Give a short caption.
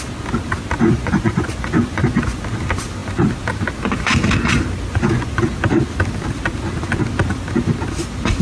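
Pilot G2 Limited gel pen writing on paper: faint, quick scratching strokes, with a few louder taps.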